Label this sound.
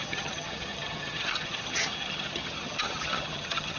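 drink can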